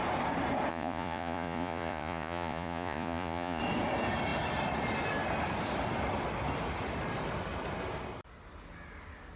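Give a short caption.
Passenger train of LHB coaches passing at speed: a steady rush of wheel-on-rail rumble and clatter.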